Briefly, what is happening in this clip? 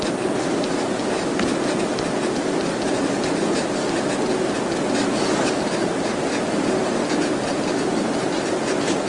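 Pencil writing on paper: a steady soft scratching of the lead across the page, with small ticks of the strokes.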